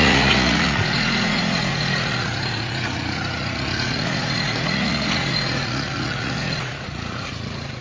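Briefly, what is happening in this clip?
Small motorcycle engine pulling away, its pitch climbing.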